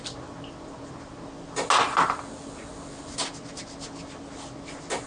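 Small objects handled on a tabletop: a quick clatter of clicks and knocks about two seconds in, then a few lighter taps.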